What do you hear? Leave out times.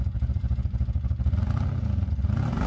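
Engine running and being revved in short throttle blips, its pitch sweeping up and back down several times, in two clusters.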